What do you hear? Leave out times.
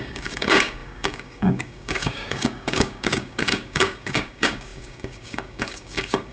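Tarot cards being shuffled and handled by hand.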